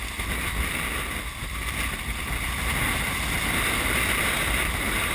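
Wind buffeting the microphone and water rushing along the hull of a Mini 6.50 racing yacht sailing fast under sail, with spray coming off the bow. It is a steady rush of noise with gusty low rumble.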